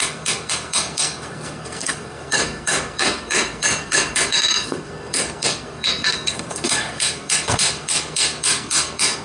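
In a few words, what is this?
hammer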